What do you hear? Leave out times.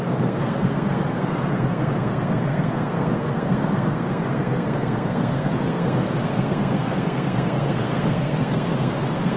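Steady blend of brown noise and white noise: an even, unchanging rush, heaviest in the low range with a hiss over it.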